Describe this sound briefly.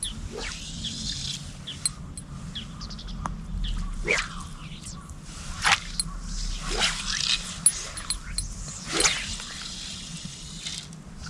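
Fly rod and fly line swishing through the air during repeated casting: several quick swishes and stretches of hiss over a steady low rumble.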